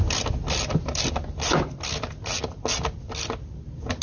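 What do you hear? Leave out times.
Hand ratchet clicking as it tightens bolts, in several runs of quick, even clicks broken by short pauses.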